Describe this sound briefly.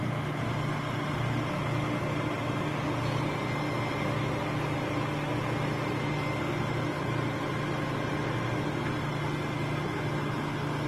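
Famot TUM-35 lathe running: a steady mechanical hum from its motor and gearbox, with a faint high whine over it.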